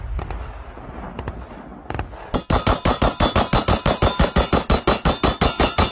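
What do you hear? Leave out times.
Gunfire from several weapons in turn.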